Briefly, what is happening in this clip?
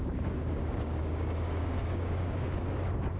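A vehicle on the move: a steady low engine-and-road drone with a constant noise wash, as on a drive, and wind noise on the microphone.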